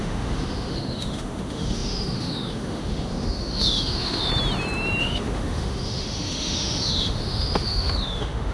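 Snowy owl owlets begging while the adult is among them: a string of thin, high squealing calls, each sliding downward in pitch, several overlapping. Under them runs a steady low rush of wind.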